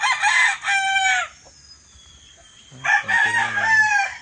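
Gamecock roosters crowing: two long, loud crows, the second coming about three seconds after the first, each ending in a falling drawn-out note.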